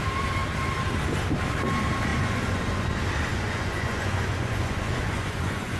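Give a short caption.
Loaded Norfolk Southern coal hopper cars rolling past with a steady rumble of wheels on rail.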